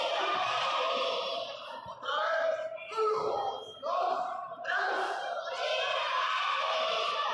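A group of judo students shouting together in long, drawn-out calls, with many voices at once and short breaks between the shouts.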